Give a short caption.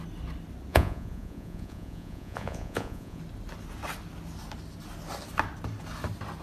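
A cardboard shipping box and its packaging handled by hands on a desk: scattered knocks and taps, with stretches of rustling and scraping of cardboard and plastic packaging. A steady low hum lies underneath.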